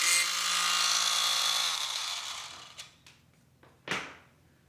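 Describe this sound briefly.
Small electric rotary carving tool running and grinding into juniper deadwood.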